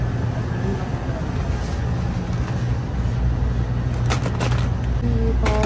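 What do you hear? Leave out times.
Shop ambience: a steady low hum from refrigerated display cases and air conditioning, broken by a few sharp clicks and knocks.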